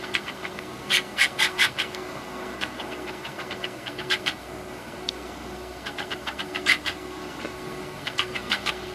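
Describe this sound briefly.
A steady machine hum with a slight regular pulse, broken several times by short bursts of rapid high chirps or ticks.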